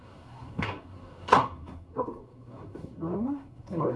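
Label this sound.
dog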